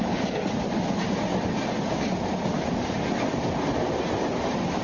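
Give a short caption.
Train in motion heard from inside a carriage by the window: the steady rumble and clatter of the wheels on the track.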